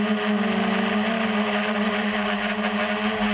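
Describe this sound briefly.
Quadcopter's electric motors and propellers buzzing close up, heard from a camera on the frame.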